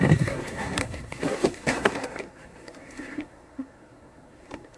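Handling noise: scattered knocks and rustles as a cordless drill is brought into position in a small compartment, dying away to near quiet for the last few seconds before drilling.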